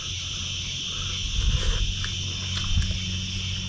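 Steady high-pitched insect chorus, with a low steady hum beneath it and a few faint knocks.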